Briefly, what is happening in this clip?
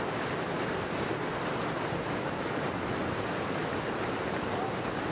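Steady, even rush of fast-flowing white water.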